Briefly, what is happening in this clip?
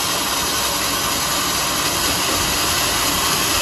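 Sawmill saw running steadily.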